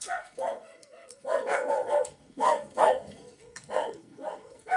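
Dog barking repeatedly, a run of short barks a few per second, loudest in the middle.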